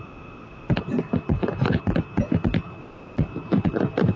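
Stylus tapping and scraping on a tablet screen during handwriting: two runs of quick light clicks with a short pause between.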